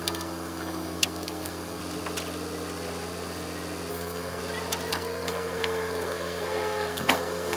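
Engine of a recovery telehandler idling with a steady low hum, with a few light clicks and knocks and a faint rising whine in the middle.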